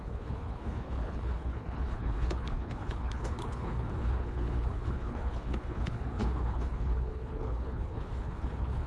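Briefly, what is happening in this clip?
Wind buffeting the microphone of a bicycle-mounted camera while riding, a loud steady low rumble, with traffic noise mixed in and a few light clicks.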